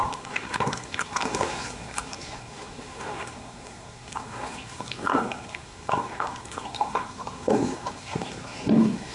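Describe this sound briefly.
A dog crunching and chewing pork bones, with sharp cracks as the bone breaks.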